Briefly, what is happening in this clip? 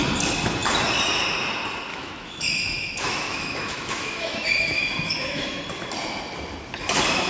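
Badminton rally: rackets striking the shuttlecock over and over, with players' footsteps and shoes on the wooden court floor, echoing in a large sports hall.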